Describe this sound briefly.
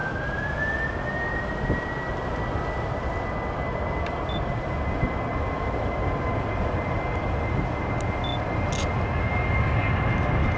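Jet engines of a Boeing 767 freighter spooling up to takeoff thrust during the takeoff roll.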